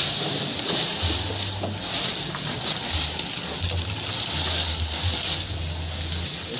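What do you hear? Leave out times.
Dense rustling and crackling of bundles of corn stalks and leaves being handled and tossed into a goat feeding trough. There is intermittent low rumble from wind on the microphone.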